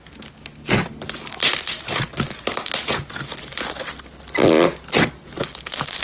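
Hands squishing and poking a thick white slime in a plastic tub: irregular sticky crackles and pops, with a denser burst of crackling just before five seconds in and a sharp click a little before the end.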